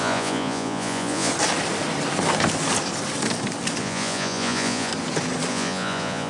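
Cardboard boxes rustling and crackling as they are pulled over a person lying on a wooden bench, with scattered sharp crinkles over a steady background hiss.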